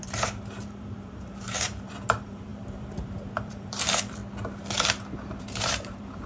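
Large kitchen knife slicing through a head of white cabbage on a wooden cutting board: about eight crisp cuts at uneven intervals, roughly one a second.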